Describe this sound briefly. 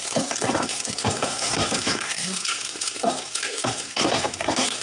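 Pasta sizzling in a hot frying pan as it is stirred and tossed.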